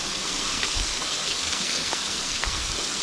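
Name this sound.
water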